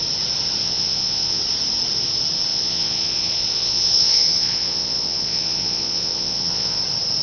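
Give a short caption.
Indoor vertical wind tunnel running.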